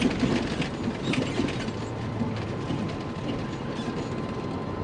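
Cab interior of a cabover Peterbilt 362 semi truck on the move: the diesel engine runs steadily underneath, with many small clicks and rattles from the cab.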